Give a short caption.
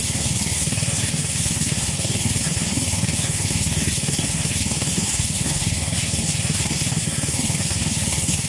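Small engine-driven water pump running steadily, its engine hum under the hiss of water rushing out as the pond is pumped down.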